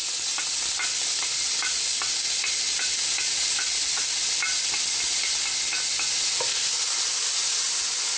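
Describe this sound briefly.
Diced bell peppers and onion sizzling steadily in hot olive oil in a stainless steel skillet.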